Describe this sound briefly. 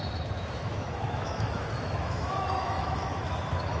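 Echoing indoor game noise: a ball bouncing on a hard court amid distant voices in a large hall.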